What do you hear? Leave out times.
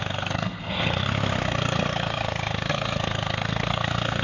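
Tractor engine running steadily, broken by brief gaps at shot changes.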